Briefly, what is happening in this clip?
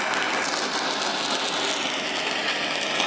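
Handheld gas torch's jet flame burning steadily against a bell pepper: a constant hiss whose tone slowly sweeps up and down.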